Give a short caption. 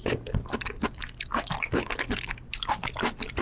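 Close-miked chewing and wet mouth sounds of someone eating abalone rice porridge (jeonbok-juk) by the spoonful, biting into slices of abalone.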